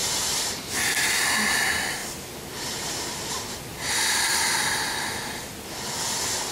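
A woman's slow, faint breathing, with a louder breath roughly every three seconds.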